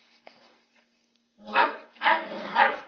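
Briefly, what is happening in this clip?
Basset hound puppy barking.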